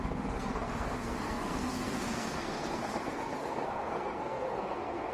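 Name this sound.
steam train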